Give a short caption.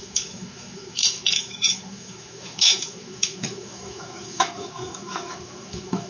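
Small metal mounting hardware being handled: bolts, washers and a steel plate click and clink against each other and the tabletop in scattered sharp taps. A faint steady hum runs underneath.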